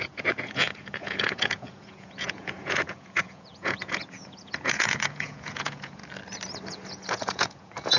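Plastic side panels being pried and pulled off an Accuracy International AT rifle's forend, with the rifle handled on its rest: irregular clicks, scrapes and rattles of plastic against metal, the loudest about four and a half and eight seconds in.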